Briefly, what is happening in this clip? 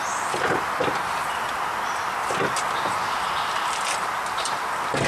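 A few light clicks and knocks over a faint steady background.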